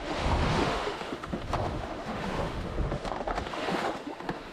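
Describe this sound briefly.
Sea water splashing and sloshing around a kayak being launched from the shore, with wind buffeting the microphone and a few sharp knocks.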